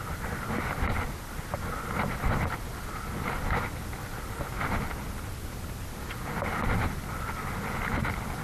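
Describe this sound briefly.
Popping for giant trevally from a boat.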